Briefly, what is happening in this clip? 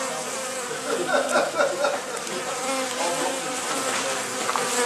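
Honey bees buzzing around their hive entrance: a steady hum of many wings, swelling louder a few times as single bees fly close.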